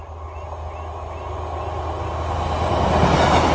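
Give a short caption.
Class 156 diesel multiple unit passing the crossing.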